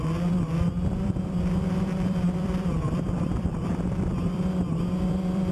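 DJI Phantom quadcopter's electric motors and propellers whining steadily, heard close up from the GoPro mounted on the drone. The pitch dips briefly a few times as the motor speeds change.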